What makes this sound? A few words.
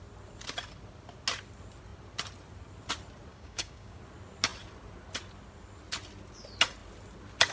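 clicks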